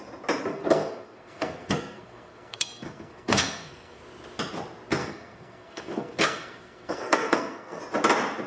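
Irregular knocks and clanks of metal parts being handled and fitted in a car body, a dozen or so sharp strikes, the loudest a little over three seconds in.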